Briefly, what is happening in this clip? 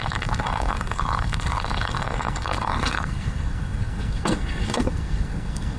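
Hot water poured from a metal pot onto coffee grounds in a paper-filter pour-over dripper.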